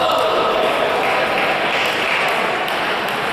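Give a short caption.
Badminton rally: rackets strike the shuttlecock.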